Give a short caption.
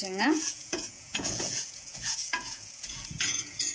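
Wooden spoon stirring and scraping rinsed raw rice and moong dal around an aluminium pressure cooker as they are sautéed in ghee over the flame, with scattered short scrapes.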